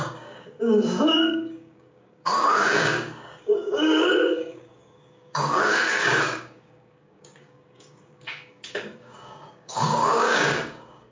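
A woman hawking and retching, making forced throat-clearing, gagging and vomiting noises and spitting. There are about six loud bursts, each about a second long, with a quieter stretch of small throat sounds shortly after the middle.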